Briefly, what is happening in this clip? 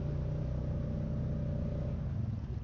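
ATV engine revving up and down under load.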